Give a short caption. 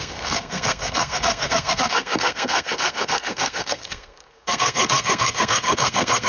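Silky Pocketboy Curve folding pruning saw cutting through a dry, dead spruce pole in quick back-and-forth strokes.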